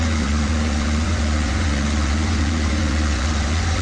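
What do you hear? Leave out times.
Cessna 140A's four-cylinder air-cooled engine and propeller idling steadily while the plane stands still.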